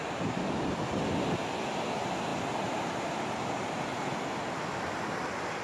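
Pacific surf breaking and washing up a sandy beach, a steady rushing wash, with some wind on the microphone.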